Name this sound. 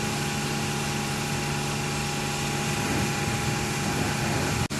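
car wash machine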